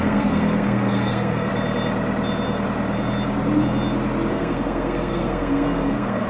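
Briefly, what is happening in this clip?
Truck engine running steadily.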